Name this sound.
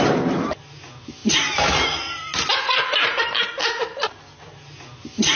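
laughter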